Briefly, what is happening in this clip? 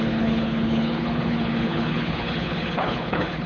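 Hydraulic excavator running, heard from inside the cab: a steady engine drone with a pitched hum that comes and goes as the boom and bucket are worked.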